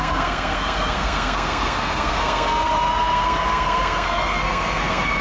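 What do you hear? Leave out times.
Red S-Bahn electric multiple unit pulling away, its traction motors whining in several tones that slowly rise in pitch as it accelerates, over a low steady rumble.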